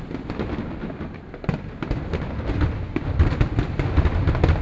Kaohsiung City, Taiwan - Fireworks sound
Fireworks sound, Traffic Sound, In the parking lot
Sony PCM D50+ Soundman OKM II